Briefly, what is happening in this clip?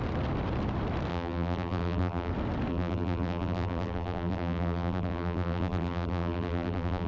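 Piper Pawnee tow plane's engine running steadily, mixed with wind rush over the airframe, heard from the cockpit on final approach.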